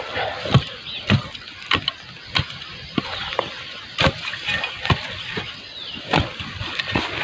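Shovel and machete blows chopping into soil: about ten sharp strikes at irregular intervals, the loudest a little under 2.5 s in.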